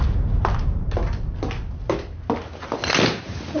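Footsteps on a floor, about two a second, over a low rumble that fades out. About three seconds in, curtains are drawn open with a brief, loud swish, and a woman starts speaking right at the end.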